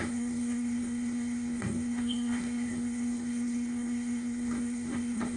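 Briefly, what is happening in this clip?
A few light knocks and clicks of hands handling food and a knife on a bamboo cutting board.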